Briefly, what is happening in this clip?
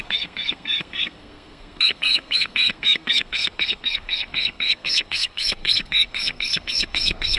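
Adult osprey giving its shrill alarm call.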